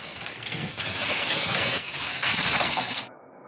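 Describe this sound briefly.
Motorised Lego trains rattling along plastic track.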